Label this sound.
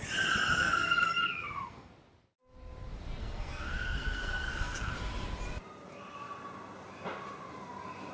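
vehicle squeal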